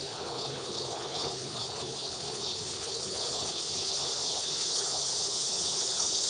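Cicadas buzzing in a steady, high-pitched summer chorus that grows louder toward the end, over a low rumble of wind or distant traffic.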